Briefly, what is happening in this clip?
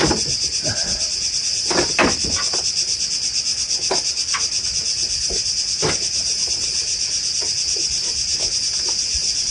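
Steady high-pitched chorus of insects.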